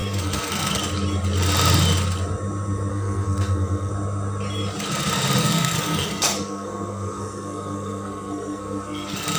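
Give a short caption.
Sewing machine stitching a 1 cm drawstring channel in fabric, running in spurts that stop and start many times as the cloth is turned under the needle.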